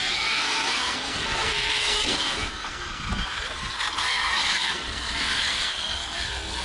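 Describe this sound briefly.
Electric radio-controlled cars running at a distance: brushless motors whining, rising and falling in pitch as the cars speed up and slow down, over a steady hiss of tyres on tarmac.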